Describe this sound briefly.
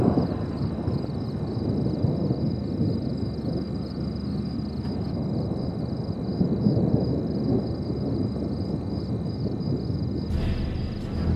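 Outdoor storm sound under a severe thunderstorm.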